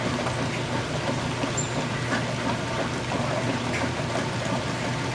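Steady rain falling in woodland, an even hiss with a few faint scattered drop ticks, over a low steady hum.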